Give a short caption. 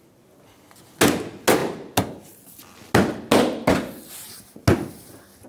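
Plastic front bumper cover of an Acura MDX being knocked into place with a gloved fist.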